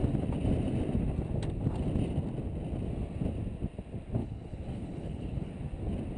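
Heavy wind buffeting the microphone of a GoPro Hero 2 mounted on the outside of a moving 2013 Jeep Wrangler JK, a loud, low, gusting rumble that drowns out everything else.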